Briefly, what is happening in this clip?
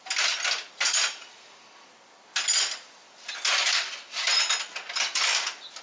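Metal sockets and tools clinking and rattling while someone rummages for a socket adapter.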